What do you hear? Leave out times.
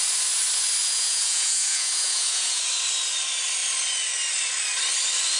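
Circular saw cutting lengthwise through a wooden board, the blade chewing through the wood with a steady motor whine.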